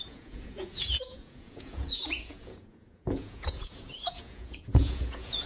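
Birds chirping: short, repeated high chirps that come in clusters, broken by a moment of dead silence about halfway through.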